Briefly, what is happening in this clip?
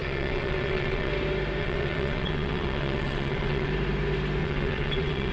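John Deere 2032R compact tractor's three-cylinder diesel engine running steadily.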